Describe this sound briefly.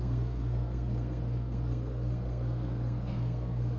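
Refrigerated display case running with a steady, loud low hum, with a few faint clicks on top.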